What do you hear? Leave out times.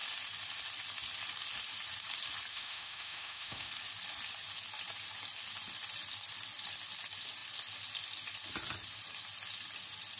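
Chopped onion and garlic sizzling steadily in hot oil in a wide metal pan.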